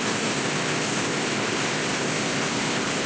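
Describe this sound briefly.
Brooks Falls on the Brooks River: water pouring over the lip of the falls in a steady, unbroken rush.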